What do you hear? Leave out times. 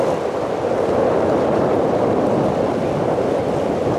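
Steady rushing noise of wind buffeting the microphone at the waterside, mixed with the wash of the sea.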